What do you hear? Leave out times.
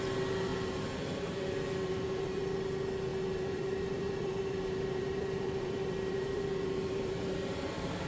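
2007 Kia SKT-15 CNC lathe running under power: a steady machine hum with a constant whine.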